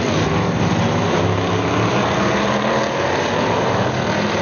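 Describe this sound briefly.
A pack of Renegade-class dirt-track race cars running laps together, their engines loud and continuous.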